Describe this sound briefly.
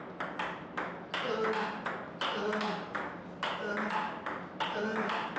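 Table tennis balls being struck in multi-ball forehand practice.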